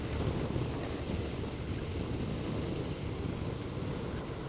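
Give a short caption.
Motorcycle cruising on a country road, heard from the onboard camera.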